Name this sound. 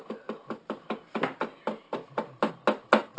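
hand tool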